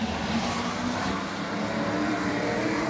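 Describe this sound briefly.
A pack of late model stock cars racing at full throttle, their V8 engines running loud and steady.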